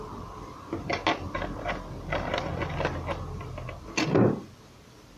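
Small clicks and taps of steel tweezers and fingers working on a watch movement in its metal holder while the gear train is fitted, with one much louder knock a little before the end.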